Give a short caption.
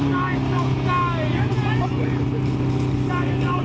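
Motorcycle engine running.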